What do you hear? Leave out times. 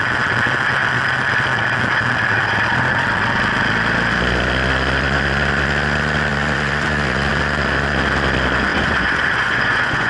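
Sky Hawk 66cc two-stroke bicycle engine running while the bike is ridden, its pitch rising and falling several times.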